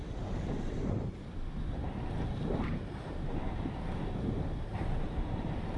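Heavy wind noise buffeting a pole-mounted action-camera microphone carried at about 30 km/h by an inline skater, a low, gusty rumble that never lets up.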